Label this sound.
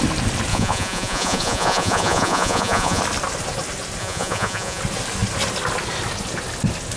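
cooking pot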